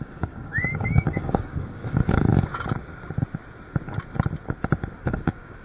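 Scattered clicks, knocks and scuffs of an angler handling fishing tackle and moving over the rocks. A short noisy scuffle comes in the middle, and a brief rising squeak about a second in.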